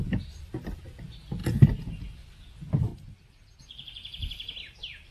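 A few dull thumps and knocks of handling while a small asp is landed with a rod and landing net, the loudest about one and a half seconds in. A bird gives a short trill about four seconds in, ending in a falling note.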